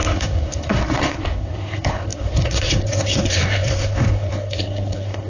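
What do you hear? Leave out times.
Scattered, irregular clicks and rustles, with a faint steady hum underneath.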